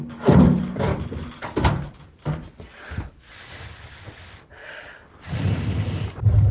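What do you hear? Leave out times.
Clanks and knocks from the hinged sheet-metal door of a cylindrical wood-burning stove as it is opened and handled, with wood being moved about inside.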